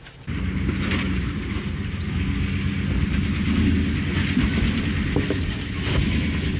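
Full-size van's engine running as it drives across rough off-road ground, steady and low, with a sharp knock about four and a half seconds in.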